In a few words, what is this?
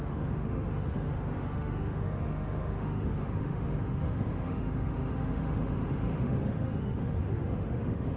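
motorcycle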